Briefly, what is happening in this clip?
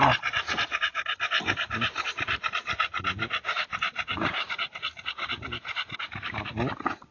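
English bulldog panting hard and fast while gnawing at a branch.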